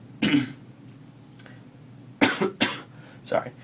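A man coughing: a short cough about half a second in, then two loud coughs in quick succession a little past halfway.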